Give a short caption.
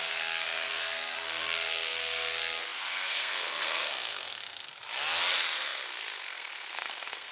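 Corded rotary hammer switched to chisel (hammer-only) mode, its masonry bit pounding into the shell of a bowling ball.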